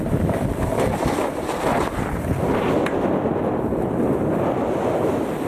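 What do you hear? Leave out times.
Wind rushing over a handheld camera's microphone as a steady rough noise, with a couple of faint clicks.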